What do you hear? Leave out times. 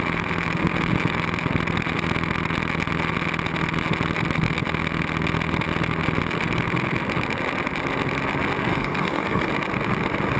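Ducati 1098S V-twin engine running at a steady road cruise, with wind rushing over the microphone.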